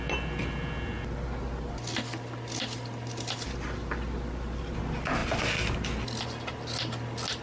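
A paring knife cutting an apple into chunks on a wooden cutting board: a sharp knock each time the blade goes through to the board, about nine irregularly spaced knocks, the loudest about five seconds in with a short flurry right after it.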